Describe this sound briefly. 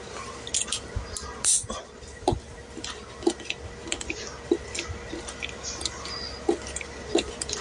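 Screwdriver undoing the housing screws of a small exhaust fan motor: irregular sharp metallic clicks and scrapes of the tool and screws against the metal casing.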